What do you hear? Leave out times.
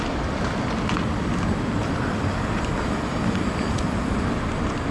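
Steady low rumble of city street traffic.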